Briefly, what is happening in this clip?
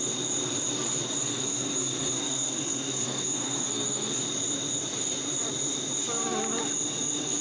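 Crickets chirping steadily in the night, a high rapidly pulsing trill, over a low hum of honeybees clustered at the hive entrance.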